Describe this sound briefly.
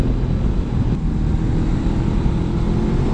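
Honda CB500X's 471 cc parallel-twin engine running at a steady cruise on part throttle, heard from the rider's position with wind and road rush over it.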